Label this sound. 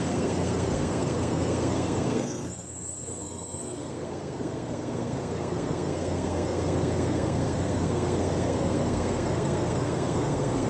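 metro train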